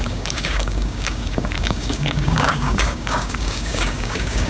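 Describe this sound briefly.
Pekingese dog gnawing and mouthing at a foot: faint, irregular little clicks and smacks of its teeth and mouth.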